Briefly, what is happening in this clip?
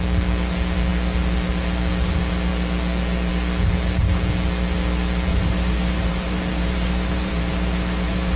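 Steady electrical mains hum in the audio feed, with a few soft low thumps.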